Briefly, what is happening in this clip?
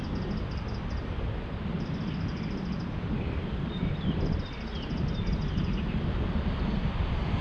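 Steady low outdoor rumble, like wind on the microphone or distant traffic, with a rapid, high-pitched trill that comes in three bursts.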